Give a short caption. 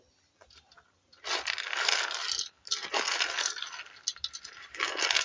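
Palm kernels crackling and popping as they fry in a metal pot.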